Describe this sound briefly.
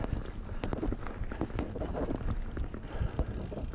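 Mountain bike rolling over a bumpy dirt trail: tyre rumble and frequent short rattles and knocks from the bike, with wind buffeting the camera microphone.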